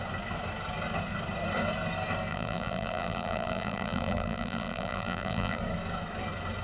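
Light cargo truck's engine running low and steady as the truck reverses slowly, with a couple of short sharp clicks about one and a half and five and a half seconds in.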